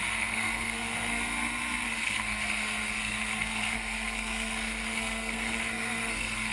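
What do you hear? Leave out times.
Onboard sound of a Caterham race car's engine: held at high revs.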